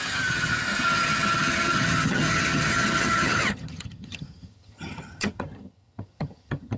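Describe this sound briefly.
Cordless drill driving a screw through a plastic kick plate into the door bottom.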